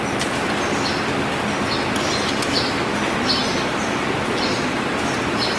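Small birds chirping in short, quick notes again and again over a steady hiss of background noise.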